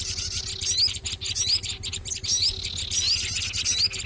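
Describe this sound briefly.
Bird-lure (pikat) recording of many kinds of small songbirds calling at once: a dense, unbroken chatter of short high chirps and quick rising notes, meant to draw small birds in. A steady low hum lies under it.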